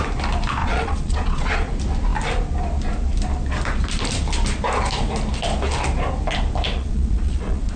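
Young dog at play, making short whining and yipping sounds between many quick clicks and taps of its claws and feet on a hard vinyl floor.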